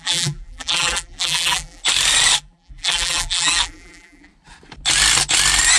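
Milwaukee M12 FUEL cordless ratchet spinning out half-inch bolts in about eight short bursts of whirring.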